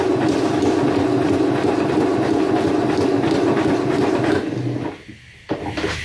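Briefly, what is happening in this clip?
Domestic electric sewing machine stitching at low speed with no thread, its needle punching through a paper practice sheet in an even, regular rhythm of clicks over the motor's hum.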